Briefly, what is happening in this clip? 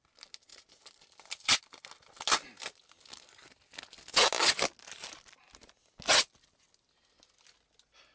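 A small cardboard parcel being ripped open by hand.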